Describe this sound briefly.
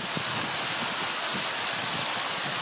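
Steady rush of running stream water, with low gusts of wind buffeting the microphone.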